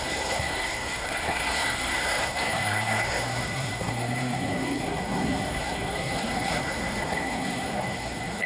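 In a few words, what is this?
timing beeper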